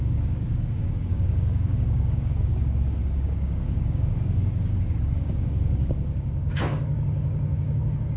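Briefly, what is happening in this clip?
A boat's diesel engines give a low, steady rumble, heard from on board. The sound changes abruptly a few times.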